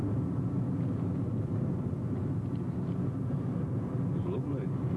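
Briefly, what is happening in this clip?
Engine and tyre noise of a car driving on a wet road, heard from inside the cabin: a steady, even drone.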